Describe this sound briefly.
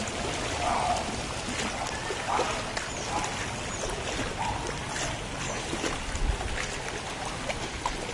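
Floodwater flowing through a flooded street, a steady rushing wash.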